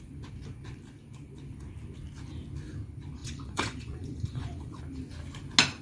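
A person chewing a mouthful of food eaten by hand, with small wet mouth clicks. Two sharp clicks stand out, about four and six seconds in.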